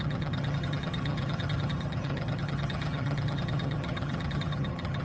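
Ashford Elizabeth 2 spinning wheel running steadily while plying yarn, its flyer and bobbin turning: a constant whir with a fast, even ticking.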